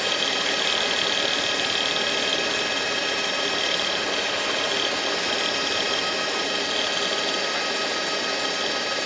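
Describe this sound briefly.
Helicopter engine and rotor noise, steady and unchanging, with a constant high whine over it.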